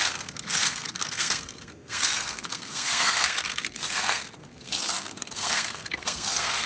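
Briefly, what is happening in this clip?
Wet river pebbles being raked by hand across a perforated metal sieve tray.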